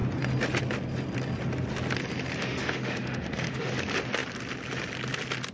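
Close rustling and crackling handling noise at the microphone, a dense run of quick crackles that thins out near the end, over a steady low hum.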